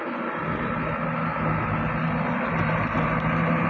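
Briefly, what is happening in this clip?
Diesel engine of a small dump truck loaded with acacia logs, working hard as it climbs a steep dirt track, with a steady high whine above the engine note.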